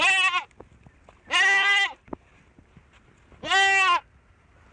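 Young goat kid bleating three times, each call about half a second long, a second or two apart.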